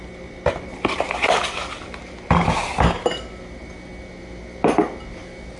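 A cut-glass bowl being handled and set on a stone countertop: sharp knocks and glassy clinks in small groups, one about a second in, another around two and a half to three seconds, and a pair near five seconds.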